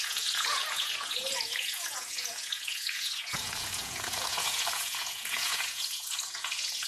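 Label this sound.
frying fish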